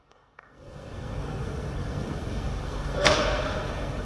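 Low hum of a large sumo hall, fading in after about a second of silence, with one sharp slap about three seconds in that echoes briefly through the hall.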